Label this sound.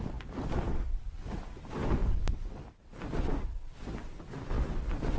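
camera handling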